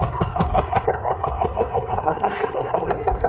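Old Eicher tractor's diesel engine running slowly with an even, rapid knocking beat, several beats a second.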